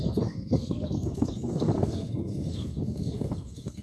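A horse's hooves thudding dully on a soft sand arena surface as it approaches at close range, the sound falling away near the end as it passes. Birds chirp faintly in the background.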